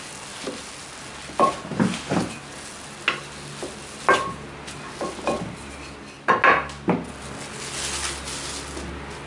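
Wooden rolling pin knocking and clacking against a cling-film-covered worktop as a ball of bun dough is rolled flat: a series of separate sharp knocks, the loudest about six and a half seconds in. Near the end there is a soft crackle of the plastic wrap as the dough is lifted off it.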